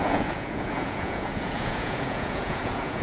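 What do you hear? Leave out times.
Jet engine noise from a Boeing 777-300ER's GE90 turbofans as it lands and rolls down the runway: a steady rumbling roar.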